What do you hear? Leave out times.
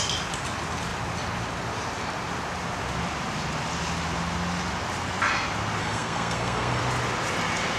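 Sparse metallic clicks and clinks of a socket wrench on a long extension being worked on an engine, over a steady low background hum.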